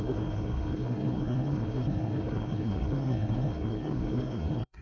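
Jet airliner engines in flight: a loud, steady, deep rumble that cuts off suddenly near the end.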